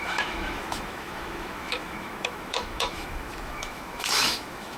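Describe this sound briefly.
Hands handling tools and parts around an open engine bay.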